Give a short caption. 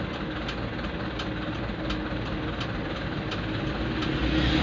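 Truck's diesel engine idling, heard from inside the cab, with a light regular ticking.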